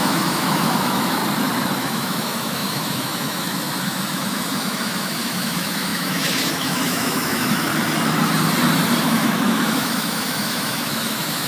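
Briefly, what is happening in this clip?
WLtoys V929 mini quadcopter's small electric motors and four propellers whirring in flight.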